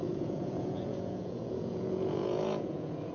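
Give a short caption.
Several micro midget race car engines running together.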